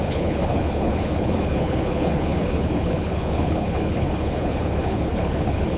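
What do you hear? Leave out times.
A Cummins ISL straight-six diesel engine with its ZF Ecolife automatic transmission runs loudly and steadily under way, heard from the rear of the bus cabin near the engine.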